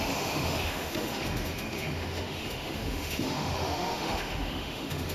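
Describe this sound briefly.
Sugar-box forming machine running.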